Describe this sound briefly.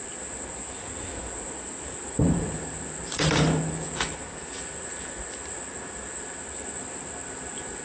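Plastic clicks and knocks of a Vimble 2 handheld phone gimbal being handled.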